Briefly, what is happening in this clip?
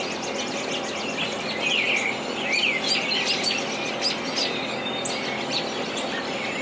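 A chorus of many songbirds singing and chirping at once, dense short high chirps and trills throughout, over a faint steady hum.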